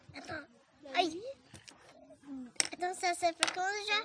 Rue du Schnokeloch, Strasbourg, France - children jokes in the schoolyard
children sharing jokes and funny stories in the yard of the school during summer holydays